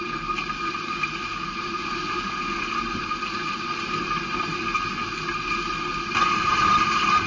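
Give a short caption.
Floodwater rushing and churning past the camera, with a steady high whine running underneath.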